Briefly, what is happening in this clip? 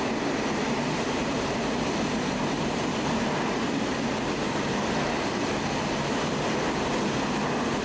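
KTX-I high-speed trainset passing through the station at low speed: a steady, loud noise of wheels running on the rails.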